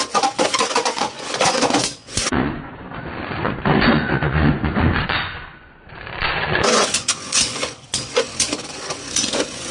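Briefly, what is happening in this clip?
Two Beyblade spinning tops, Divine Belial and Ultimate Valkyrie, whirring and clashing in a clear plastic stadium: a running clatter of plastic-and-metal clicks and knocks, with stretches of dense, rapid collisions.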